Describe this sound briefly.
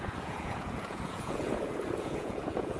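Wind buffeting the microphone, with passing road traffic.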